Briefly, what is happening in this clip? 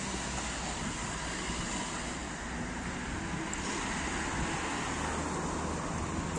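Wind buffeting a phone microphone.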